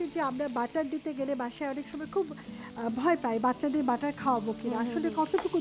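Chicken frying in butter in a pan on the stove, a steady sizzle, with several people talking over it.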